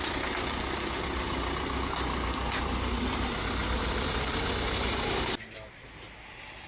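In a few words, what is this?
van engine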